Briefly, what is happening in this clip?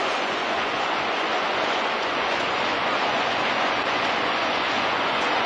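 Rain falling steadily, an even hiss with no let-up.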